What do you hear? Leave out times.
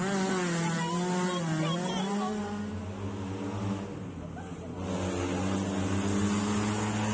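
Rally car engines revving hard, the pitch climbing and dropping again and again with gear changes and lifting off.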